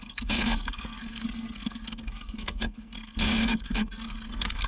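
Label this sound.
balloon burner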